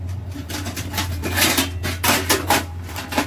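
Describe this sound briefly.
Wire oven rack rattling and clanking against the metal of a countertop electric oven.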